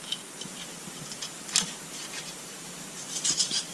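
Fillet knife cutting a fillet off a flounder's bones: faint, scattered scratchy ticks as the blade works along the bones and the fish shifts on the paper towel, with a sharper click about two seconds in and a quick run of ticks near the end.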